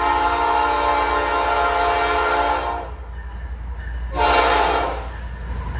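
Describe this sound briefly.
A freight locomotive's air horn sounds three blasts: long, short, long.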